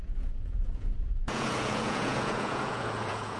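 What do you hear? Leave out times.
School bus driving on a gravel logging road: a steady deep rumble of engine and rough road from inside the cab.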